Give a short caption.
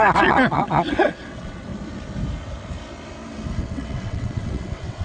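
Radio-controlled model warplanes droning faintly and steadily in the distance as they fly.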